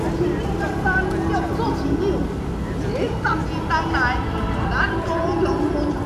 Beiping E. Rd., Zhongzheng Dist., Taipei City - Opposition election party
Opposition election party, Rode NT4+Zoom H4n
中正區 (Zhongzheng), 台北市 (Taipei City), 中華民國, 8 January, ~21:00